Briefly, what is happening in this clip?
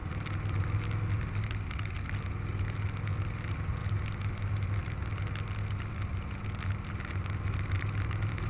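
Classic motorcycle engine running steadily at cruising speed on a wet road, with a hiss of rain and tyre spray and many small ticks of raindrops hitting the camera.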